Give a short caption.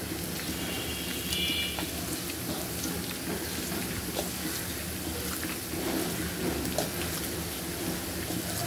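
Sliced onions and dried red chillies frying in hot oil, sizzling steadily as they crisp into beresta.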